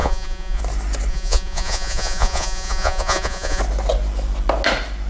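Hands handling unboxing packaging: light rustling and small taps from the plastic-wrapped USB-C cable and the cardboard box, with one sharp tap about five seconds in, over a steady low hum.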